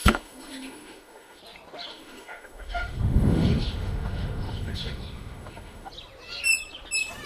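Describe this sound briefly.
Chickens clucking and small birds chirping as a farmyard ambience.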